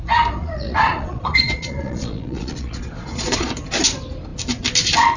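Chickens clucking in a series of short calls, with a few short rustling or scraping noises about two thirds of the way through.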